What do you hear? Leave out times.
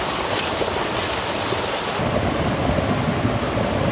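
Steady rushing of a flowing river.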